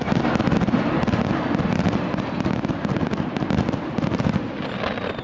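Fireworks display: a dense, continuous run of aerial shell bursts with many sharp cracks over a low rumble, thinning out about four and a half seconds in.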